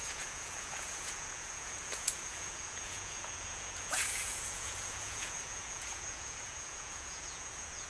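Insects chirring steadily in a thin, high band, with a sharp click about two seconds in and a brief swish of a fishing rod being cast about four seconds in.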